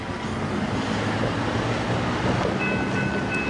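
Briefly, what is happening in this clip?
Road traffic running across a railroad grade crossing, with a steady rush of passing cars.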